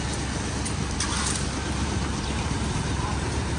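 Idling truck engine, a steady low rumble, with a few short clinks and clatters over it.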